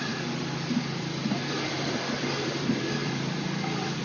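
A motor running steadily with a constant low hum, over a hiss of outdoor machinery noise.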